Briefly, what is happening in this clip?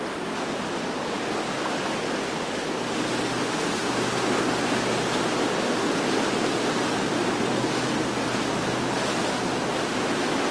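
Steady rush of churning water, the canal's turbulent current and boat wakes washing, with a faint low hum underneath at times.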